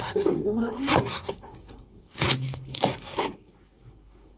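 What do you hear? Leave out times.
Kitchen knife cutting banana blossom against a cutting board.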